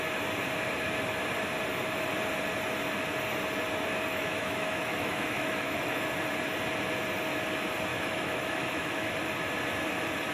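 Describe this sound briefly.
Steady whine and rushing hiss of a small gas-turbine power unit serving the parked aircraft, running without change, with one constant high tone through the hiss.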